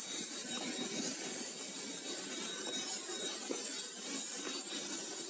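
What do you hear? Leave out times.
Aircraft jet turbine running steadily on the apron: a loud rush of air with a constant high whine over it.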